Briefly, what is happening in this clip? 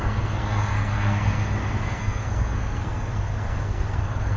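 Night insects trilling.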